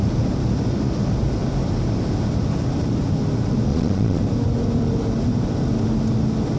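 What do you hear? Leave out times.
Golf VII R's turbocharged 2.0-litre four-cylinder heard from inside the cabin under hard acceleration.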